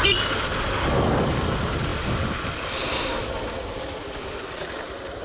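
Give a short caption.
Small motorcycle's engine running while it is ridden along a road, with wind noise.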